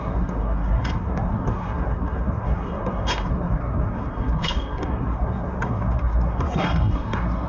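Light clicks and taps of handling as a spin-on oil filter is turned off by hand on a 2020 Suzuki SV650 over crumpled aluminium foil. A louder burst of handling noise comes about seven seconds in, over a steady low rumble.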